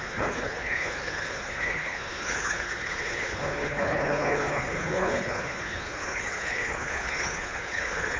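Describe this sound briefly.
Several electric RC racing cars of the 17.5-turn brushless class running laps: a continuous high motor whine with repeated rising whines as cars accelerate out of corners, and a few short clicks.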